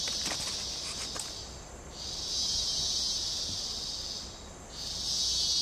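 An insect calling with a high-pitched steady buzz in long phrases of about two and a half seconds, broken by a short pause twice.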